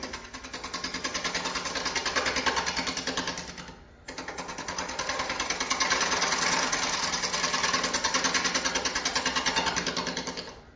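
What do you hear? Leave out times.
Gouge cutting a Nargusta wood scoop blank mounted off-centre on a spinning wood lathe: an interrupted cut, with a fast, steady rattling chatter as the edge meets the off-centre wood.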